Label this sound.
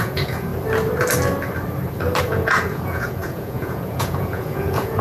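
playing cards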